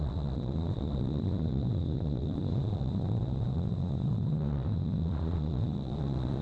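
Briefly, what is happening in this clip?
Vertical wind tunnel for indoor skydiving: a loud, steady rush of air blowing up through the flight chamber, buffeting the microphone, with a constant high-pitched whine over it.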